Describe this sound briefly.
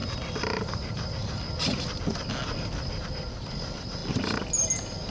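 Shorthorn heifer scratching an itch: irregular knocks and rubbing scrapes, some sharp and loud, scattered unevenly.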